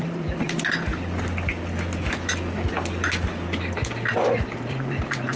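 Irregular small clicks, clinks and scrapes of a thin hand tool prying at a glued-in Redmi A9 phone battery softened with isopropyl alcohol, with one louder scrape about halfway through.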